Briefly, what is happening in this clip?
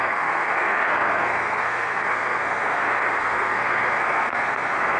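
Shortwave radio static: a steady hiss of off-air reception.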